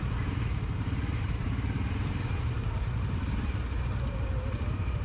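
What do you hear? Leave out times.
ATV engine running steadily under way, a low, even drone that holds throughout.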